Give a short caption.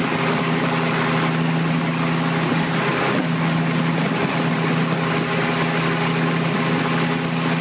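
Ultralight aircraft's engine and propeller running steadily in flight, heard from inside the cockpit. The engine note shifts in pitch a few times.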